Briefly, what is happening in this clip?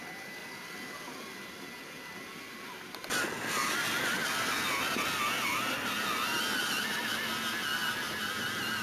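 Electric motor and gearbox of a 1/6-scale RC Jeep whining as it crawls, with a steady high tone.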